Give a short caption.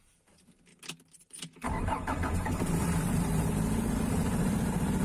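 KR2S light aircraft's engine being started, heard from inside the cockpit.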